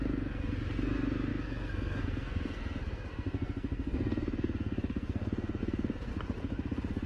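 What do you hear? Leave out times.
Dirt bike engine running steadily while riding a rough dirt trail, heard from on the bike itself.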